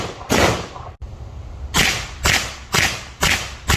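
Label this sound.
gunshot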